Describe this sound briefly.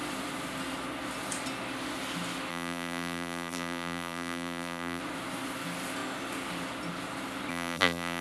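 Portable induction cooktop humming steadily.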